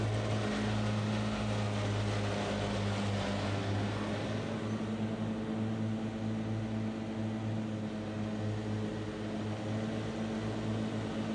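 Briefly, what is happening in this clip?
Massey Ferguson 6180 tractor's six-cylinder diesel running through a straight-pipe exhaust under mowing load, with a deep pulsing drone.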